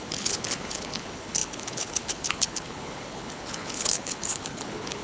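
Long-haired hamster biting and chewing a piece of red bell pepper close to the microphone: quick, irregular crisp crunching clicks, with a dense cluster about four seconds in.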